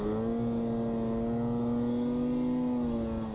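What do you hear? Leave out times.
Snowmobile engine running under the rider, its pitch rising and falling again and again with the throttle.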